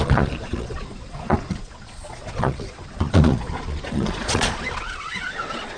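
Boat drifting at sea: water lapping against the hull under a low rumble, with about five sharp knocks spread through.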